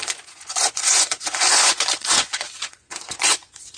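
Gift wrapping paper being torn open and crinkled by hand, in a series of short, separate rips and rustles.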